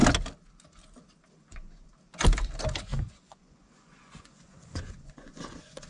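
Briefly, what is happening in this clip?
Cordless drill-driver run in several short bursts, its motor whine spinning up and down, backing the screws out of the car navigation unit's mounting brackets.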